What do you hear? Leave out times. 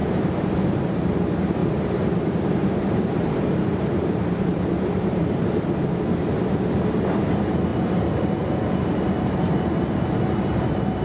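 Steady cabin drone of a Boeing 787-9 climbing after takeoff: its GEnx-1B turbofans running at climb power together with the rush of air along the fuselage, heard from a window seat beside the engine.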